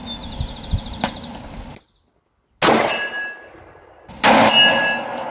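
Two loud shots from a Glock 27 .40 S&W compact pistol, about a second and a half apart, each trailed by a metallic ringing, as of steel targets being hit. A fainter crack comes about a second in.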